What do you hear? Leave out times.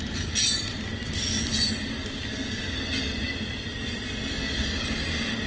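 Double-stack container train's well cars rolling past close by.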